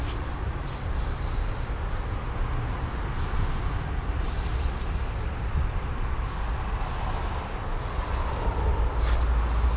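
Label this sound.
spray can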